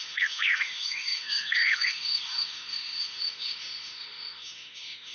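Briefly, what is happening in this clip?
Birds chirping.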